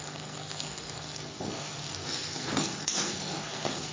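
Chopped vegetables frying in a black iron wok with a steady light sizzle. A few scrapes of a plastic spatula against the pan come about halfway through.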